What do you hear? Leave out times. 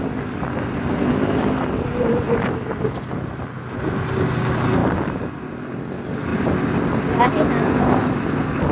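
Engine of an open passenger vehicle running on the road, a steady low drone that rises and falls, with wind buffeting the microphone.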